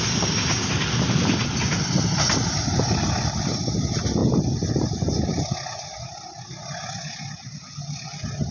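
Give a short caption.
Diesel-electric locomotive passing close at speed.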